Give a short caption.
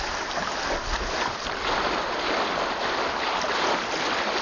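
Sea water rushing and splashing along the float hull of a trimaran sailing at speed, with its wake hissing past.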